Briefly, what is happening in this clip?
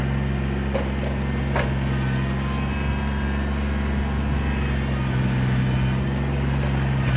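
Kubota BX23S compact tractor's diesel engine running steadily at raised throttle while its front loader shoves a junk boat into a dumpster, with scattered sharp knocks and clanks as the boat and loader bump against the dumpster.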